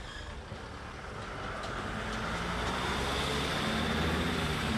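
A motor vehicle running, its engine noise growing steadily louder from about a second in and staying loud near the end.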